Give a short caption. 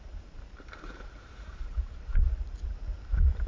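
Wind rumbling on the microphone of a moving camera.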